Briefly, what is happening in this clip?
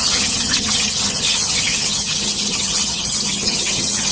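Tofu-skin lumpia rolls deep-frying in hot oil: a loud, steady sizzle of bubbling oil around wet rolls.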